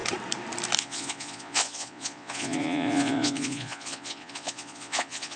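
Foil wrapper of a Pirates constructible strategy game booster pack crinkling in the hands as it is opened, with many sharp, irregular crackles.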